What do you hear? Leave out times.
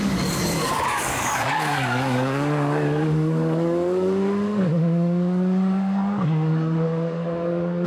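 Škoda Fabia R5 rally car's turbocharged four-cylinder engine under hard acceleration through the gears.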